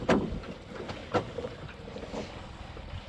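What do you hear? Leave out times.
Wind buffeting the microphone over a low rumble on a small aluminium boat, with about half a dozen sharp knocks and clunks scattered through as someone moves about at the bow.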